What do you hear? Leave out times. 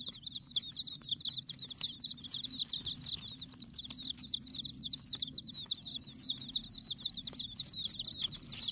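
A crowd of baby chicken chicks peeping nonstop, many short, high, falling peeps overlapping without a break.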